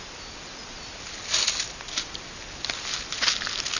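Amur tiger walking past a trail camera over dry leaf litter: two short spells of rustling steps over the camera's steady hiss. The sound cuts off suddenly near the end.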